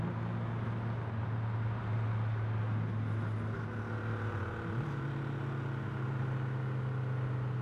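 Car engine and road noise heard from inside the cabin while cruising at highway speed, a steady drone whose pitch steps up about four and a half seconds in as the engine picks up revs.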